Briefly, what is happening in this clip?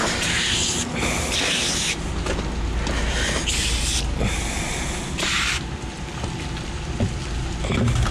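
Aerosol can of Super Clean foaming degreaser spraying in repeated hissing bursts that start and stop.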